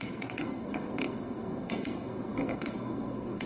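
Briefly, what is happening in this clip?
Silicone caulking gun dispensing a bead.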